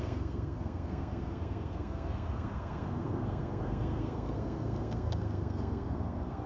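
Honda Beat scooter's small single-cylinder engine running steadily while riding, under steady wind and road noise.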